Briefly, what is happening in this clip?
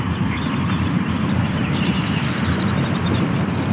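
Steady low rumble of wind buffeting the camera microphone, with faint bird calls chirping high above it.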